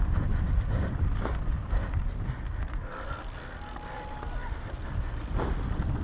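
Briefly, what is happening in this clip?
Mountain bike ridden fast over dry dirt singletrack, with wind rumbling on the camera microphone and the tyres and rattling bike giving many short sharp clicks.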